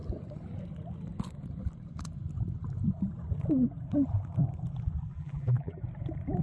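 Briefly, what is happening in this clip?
Pool water heard with the microphone underwater.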